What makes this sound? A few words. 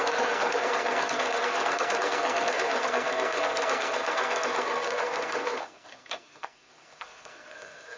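sewing machine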